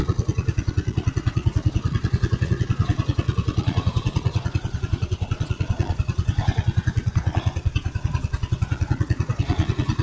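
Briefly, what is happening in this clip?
Small motorised fishing boat's engine running steadily, with a fast, even beat.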